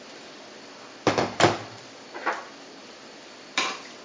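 Knocks and clatter of a Ninja Foodi pressure-cooker lid being set down on a wooden table while the cooker is handled. There are two loud knocks just over a second in, a lighter one, and another sharp knock near the end.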